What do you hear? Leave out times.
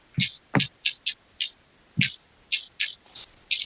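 Irregular light clicking and tapping at a computer desk.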